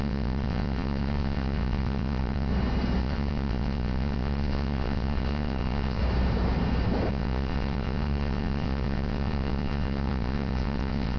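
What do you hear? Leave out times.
Running noise of a JR Kyoto Line electric commuter train heard from inside the passenger car: a steady rumble of wheels and motors on the track.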